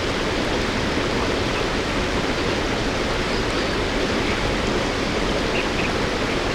Soundscapes > Nature
Stream Running Water and Birds
Running water just down stream where there used to be a mill long time ago. It's spring time so the birds are chirping from above. The birds are much more prominent in the hight channels as a consequence. Recorded in 6 channels surround, L, R, Ls, Rs, Lt and Rt. The uploaded file has10 channels to easily fit into a Dolby Atmos bed track in the following channel layout: L, R, C, LFE, Ls, Rs, Lr, Rr, Lt, Rt. The C, LFE, Lr and Rr are left empty. Try panning the surrounds into the rear channels to get a more immersive sound.